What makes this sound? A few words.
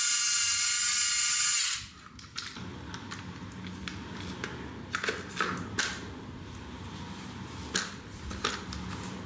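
landing gear retract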